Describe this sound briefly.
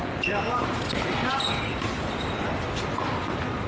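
Tennis ball being struck by rackets and bouncing on a hard court during a rally.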